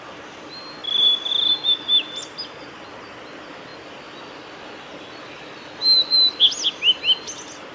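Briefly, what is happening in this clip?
Male blue-and-white flycatcher singing.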